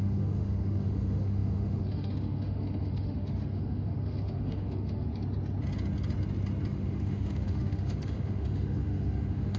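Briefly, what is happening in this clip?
ATR 72-600 turboprop, its Pratt & Whitney PW127 engines and six-blade propellers droning steadily at a low pitch, heard inside the cabin.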